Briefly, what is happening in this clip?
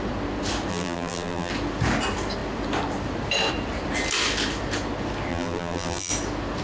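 Dry spring roll wrapper crinkling and rustling in short bursts as it is rolled up by hand on a wooden cutting board, about half a dozen times.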